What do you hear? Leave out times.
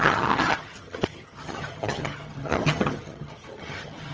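Scraping and rustling of clothing, hands and the phone rubbing against the sandstone walls of a tight slot canyon. It comes in about three separate bursts, with a few sharp clicks and a knock of the camera being handled.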